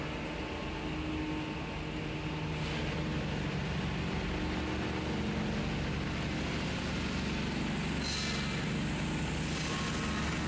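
Wood-plastic composite (WPC) profile extrusion line running: a loud, steady machine drone with low hum tones, with a brief swell of hiss about three seconds in and again about eight seconds in.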